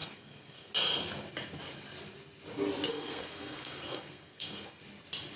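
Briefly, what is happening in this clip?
Knife scraping and clinking against the inside wall of a stainless steel pot as it is run around the edge of a cake to loosen it.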